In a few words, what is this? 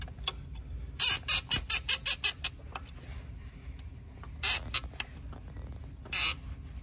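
hand tool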